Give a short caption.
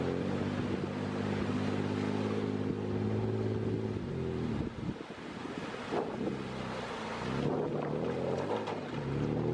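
A four-wheel-drive's engine revving as it fords a shallow, rocky river.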